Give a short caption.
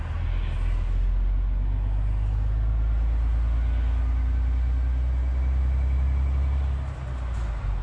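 Steady low drone of the MAN TGX 470's straight-six diesel engine and road rumble, heard inside the truck's cab at motorway cruising speed.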